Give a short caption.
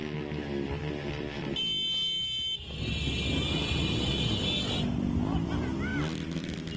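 Motorcycle engines revving up and down over and over, with people's voices.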